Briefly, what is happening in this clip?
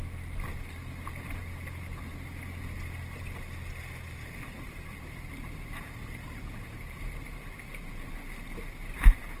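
Inflatable coach boat under way: a low, steady motor hum with water and wind noise along the hull.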